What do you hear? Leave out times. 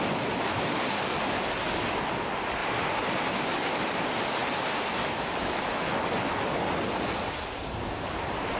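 Wind on the microphone and the wash of sea water.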